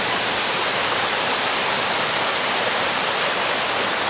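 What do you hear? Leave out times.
Rocky mountain stream flowing over boulders in small cascades: a steady, even rush of water.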